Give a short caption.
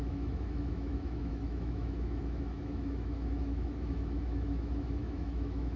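SEPTA Market–Frankford Line subway train, likely one of its M-4 cars. First it is heard from the platform with a whine that falls in pitch.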